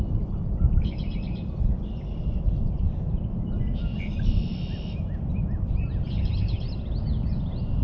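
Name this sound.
bird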